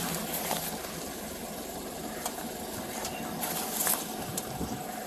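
Car engine idling, a low steady running sound with a faint hum, and a few light clicks over it.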